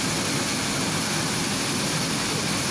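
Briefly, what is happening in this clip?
Waterfall pouring into a rock plunge pool: a steady, unbroken rush of falling water.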